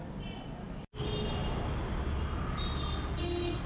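Busy city street traffic with several short vehicle horn toots. A brief dropout about a second in, after which the traffic rumble is louder and closer as a lorry passes.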